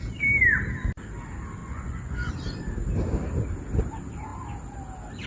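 Oriole calling: one loud call sliding downward in pitch about half a second in, then a few fainter, lower calls.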